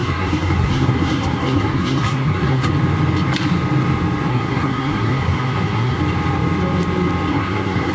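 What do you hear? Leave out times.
B10 commercial food mixer running steadily on test, its motor and gearbox giving an even hum with a whine above it. A few light clicks sound now and then over the hum.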